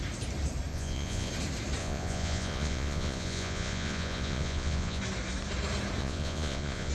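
Freight cars of a Norfolk Southern manifest train rolling past: a steady low rumble of steel wheels on rail as a lumber-loaded flatcar and then tank cars go by.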